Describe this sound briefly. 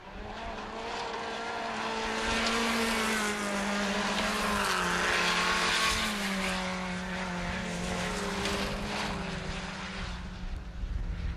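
Engine of a 1400cc-class rallycross car running hard.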